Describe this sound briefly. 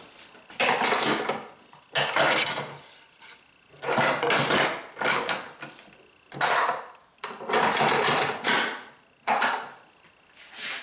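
A hand tool worked in repeated strokes along the edge of a wooden board, breaking its sharp edge.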